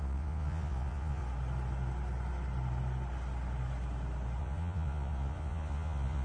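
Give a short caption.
A Doosan wheeled excavator's diesel engine runs steadily as the machine works.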